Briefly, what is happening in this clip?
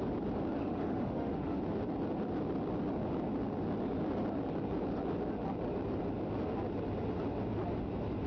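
Loud, steady cabin noise of a Boeing 737-800's CFM56-7B jet engines and rushing air, with a low hum underneath, heard from inside the cabin as the airliner rolls along the runway after landing.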